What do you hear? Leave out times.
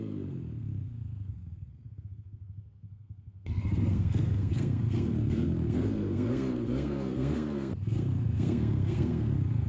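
Honda Wave S 110 single-cylinder four-stroke engine running on a test stand, its throttle blipped again and again after break-in. The revs climb and fall many times in quick succession.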